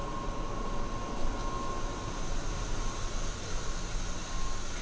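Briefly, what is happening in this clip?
Loud steady rumble of machinery in a boiler room where a natural-gas-fired boiler is running.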